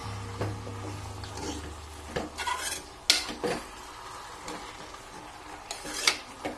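Steel spoon stirring and scraping field beans (avarekalu) with onion and tomato frying in oil in an aluminium pressure cooker, with a faint sizzle. Now and then the spoon clinks sharply against the pot, loudest about three seconds in and again about six seconds in.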